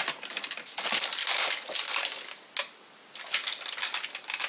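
Hands handling and moving a plastic toy dinosaur's body and tail: irregular clicks and rustling of plastic parts, with a short lull about three seconds in.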